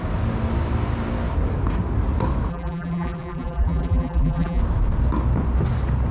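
Tennis ball struck by rackets and bouncing during a rally: sharp pops every two to three seconds, with two close together near the end, over a steady low background hum.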